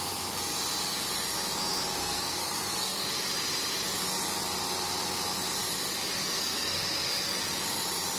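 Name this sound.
vacuum cleaner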